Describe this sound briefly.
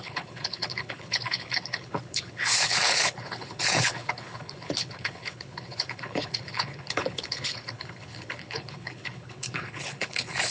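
Close-miked eating of spicy stir-fried instant noodles: several short, loud slurps of noodles between steady chewing and small clicks.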